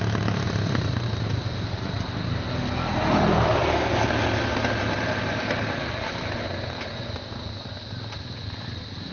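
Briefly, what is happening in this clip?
Motorcycle and car engines running at low speed, with several vehicles passing one after another, each swelling and fading.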